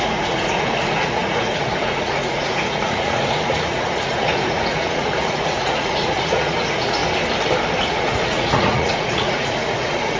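A steady, even rushing noise with a few faint clicks and clinks.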